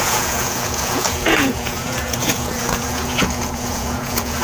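Black bubble-wrap packaging being pulled and torn open by hand: crinkling with a few sharp crackles, and a brief falling squeak about one and a half seconds in.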